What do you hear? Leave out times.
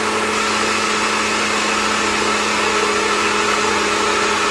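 Blender running steadily as it purées broccoli cheese soup until smooth, a loud, even motor hum over the churning liquid.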